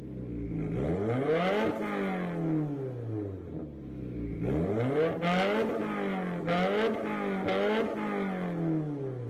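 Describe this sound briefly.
Subaru WRX's turbocharged flat-four revved repeatedly through an aftermarket quad-tip exhaust. A few long climbs and drops come first.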